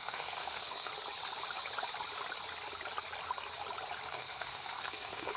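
Flowing river water: a steady rushing hiss full of fine splashing, which fades out near the end.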